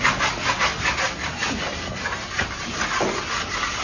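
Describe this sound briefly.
Hand-held metal floor scraper rasping across a concrete floor in quick, repeated strokes, scraping off dried white spatter.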